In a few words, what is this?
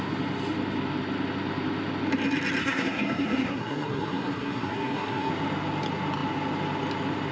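lathe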